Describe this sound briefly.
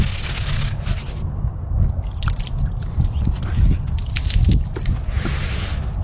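A wet sponge scrubbing cleanser over a white window box, with small rubbing and handling noises.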